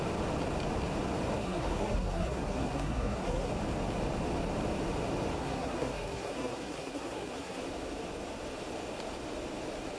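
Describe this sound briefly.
Steady road and engine noise heard from inside a car driving in slow city traffic.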